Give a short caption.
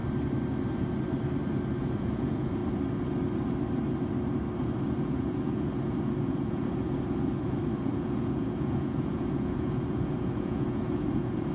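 Steady drone of a Boeing 757-200's jet engines and airflow heard from inside the passenger cabin in flight, heavy and low, with a faint steady whine above it.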